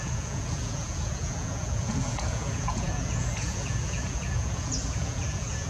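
Forest ambience: a steady high-pitched insect drone, with faint short chirps repeating now and then and a low rumble underneath.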